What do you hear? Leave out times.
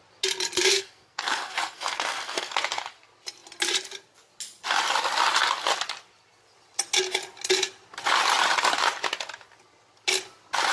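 Ice cubes dropped into an empty Sea to Summit 360° stainless steel vacuum-insulated jar, clattering and clinking against the metal walls and ringing briefly.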